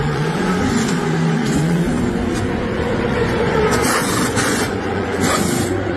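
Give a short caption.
Pneumatic wheel guns fire in short bursts during a motorcycle pit stop.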